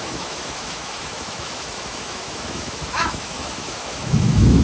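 Steady heavy rain, with a loud low rumble of thunder starting about four seconds in. A brief high chirp comes just before the thunder.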